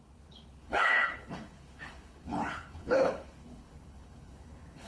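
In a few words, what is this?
dog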